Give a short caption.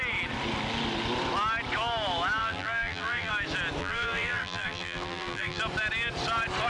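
Several mini stock race cars' small four-cylinder engines running hard together, their pitch rising and falling over and over as they rev and lift through the turns.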